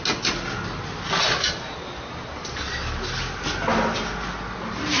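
Metal skimmer tapping quickly against a steel wok, about four taps a second, stopping about half a second in, as raw-banana chips are drained and lifted out of hot oil. Then frying oil in the wok, with two short louder clatters as chips are scooped and tipped into a steel bowl.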